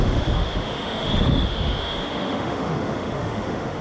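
Rushing river rapids with wind buffeting the microphone, the buffeting heaviest in the first second or so. A faint steady high tone sits over it for about two seconds near the start.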